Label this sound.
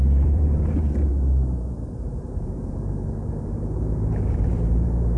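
car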